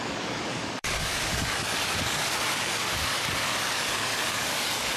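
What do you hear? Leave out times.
Waterfall splashing steadily onto the rocks below, a constant rushing noise.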